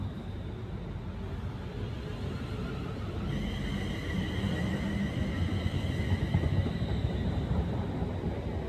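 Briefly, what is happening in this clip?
Two coupled Class 350 Desiro electric multiple units running past: a steady rush of wheels on rail with a high electric whine.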